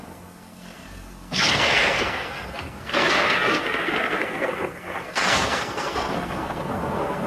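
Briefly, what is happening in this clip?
Thunder-themed lightsaber sound font: two swing whooshes rising and falling over a steady low hum.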